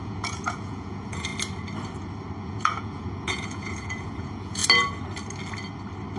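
Ice cubes dropped one at a time into a drinking glass, each landing with a sharp glassy clink; about eight clinks, the loudest about four and a half seconds in.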